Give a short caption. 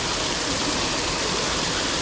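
Paddlewheel aerators churning and splashing the pond water, a steady rushing noise.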